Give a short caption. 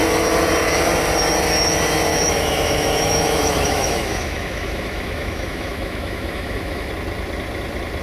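Quadcopter drone's rotors buzzing as it hovers low, a steady multi-toned whine that wavers a little in pitch.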